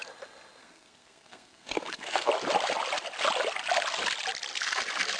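A plucked goose carcass being swished and rinsed by hand in lake water, splashing and sloshing. The splashing starts suddenly about one and a half seconds in after a fairly quiet start.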